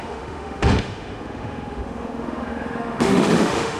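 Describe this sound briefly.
Large aerial firework shells bursting.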